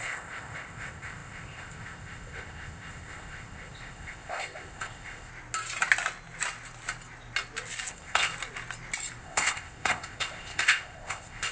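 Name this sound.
ladle and pot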